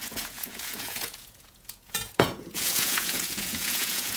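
Plastic bubble mailer rustling and crinkling as a kitchen knife slits it and it is torn open. It goes quiet briefly, then there are two sharp clicks and a longer, louder stretch of crinkling plastic as the box is pulled out.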